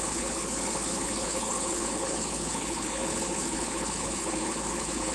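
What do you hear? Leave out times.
JCB 3DX backhoe loader's diesel engine running steadily while the machine digs, a constant even drone throughout.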